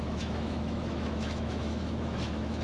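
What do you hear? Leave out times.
Tractor engine running steadily at working speed while a small square hay baler runs behind it.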